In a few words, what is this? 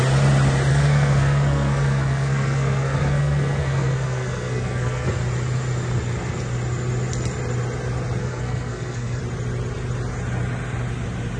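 car engine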